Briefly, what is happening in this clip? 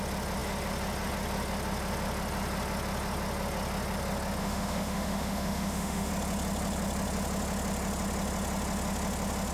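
Mercedes marine diesel engines idling steadily in a cramped engine room, with a dense, even mechanical rumble.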